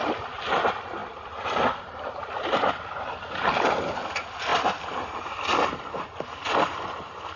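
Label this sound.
water splash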